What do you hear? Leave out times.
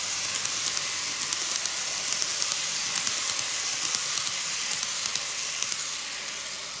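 Greenmax N-gauge Keikyu New 1000 series model train running on TOMIX plastic track: a steady high hissing rattle of wheels and running gear.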